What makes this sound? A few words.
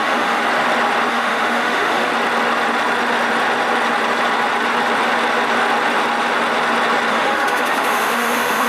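metal lathe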